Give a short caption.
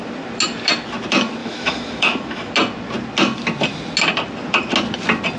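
A hand wrench turning a bolt on the car's underside: a long run of irregular, sharp metallic clicks, with brief pauses between strokes.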